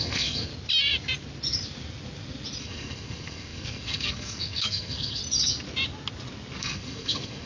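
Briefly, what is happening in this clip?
Caged zebra finches calling in short bursts of quick high chirps, with the flutter of wings and small clicks as the birds hop and fly between perches.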